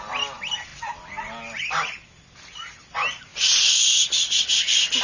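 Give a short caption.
A flock of domestic geese honking over and over.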